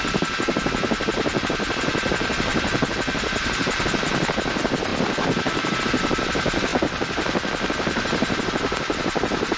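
Inside the cabin of a 1952 Bell 47G (H-13 Sioux) helicopter in flight: the piston engine runs steadily under the rapid, even beat of the two-blade main rotor, during a banking descent onto the approach.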